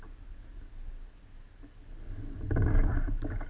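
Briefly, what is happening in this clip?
Choppy water slapping and sloshing against a kayak, with wind on the microphone in uneven gusts.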